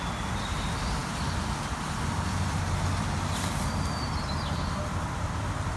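Steady low background rumble with no clear event, and a faint click about three seconds in.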